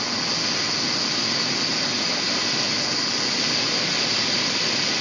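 Handheld butane torch burning with a steady hiss, its blue flame heating the end of a steel threaded rod.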